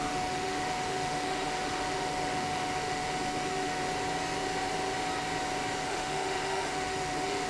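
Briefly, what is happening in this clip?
Steady whir of small electric cooling fans on the laser engraver setup, with a constant hum running through.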